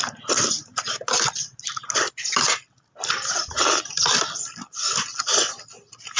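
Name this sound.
chewing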